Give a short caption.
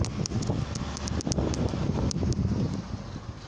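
Wind rumbling on a phone's microphone while moving, with scattered sharp clicks and rattles.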